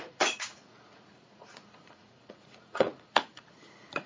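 A handful of short, sharp clicks and knocks as a screwdriver works the rubber grip of a Ruger GP100 revolver loose and the revolver and tool are handled on a wooden workbench.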